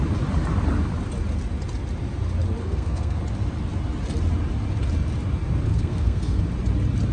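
Street background noise: a steady low rumble, like traffic, with faint scattered clicks.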